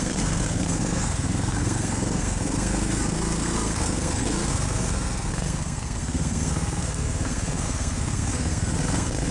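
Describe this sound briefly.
Trials motorcycles ridden slowly over a rocky trail: engines running at low revs, with frequent sharp clicks and knocks of stones under the tyres.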